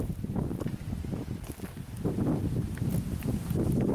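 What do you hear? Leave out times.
Wind buffeting the camera microphone in uneven gusts, with scattered footsteps and rustling on dry ground and leaves.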